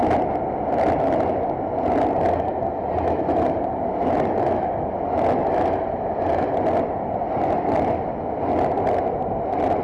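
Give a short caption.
Tank wagons of a freight train rolling right over the microphone between the rails: a loud, steady rolling rumble of steel wheels on rail.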